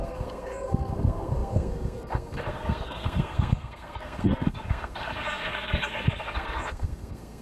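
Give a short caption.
Distant CSX diesel locomotive's air horn sounding as the train approaches.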